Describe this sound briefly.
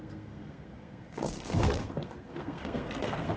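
Hushed.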